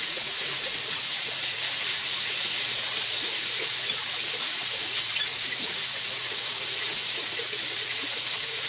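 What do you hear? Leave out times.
Marinated chicken fillets sizzling on an electric grill plate: a steady hiss that swells and eases a little. Now and then there are light clicks of metal tongs on the grill.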